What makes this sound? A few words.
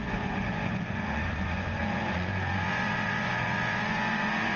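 race car engine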